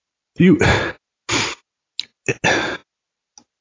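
A person sighing and breathing out into a close microphone twice after a spoken word, with a couple of short mouth clicks between the breaths.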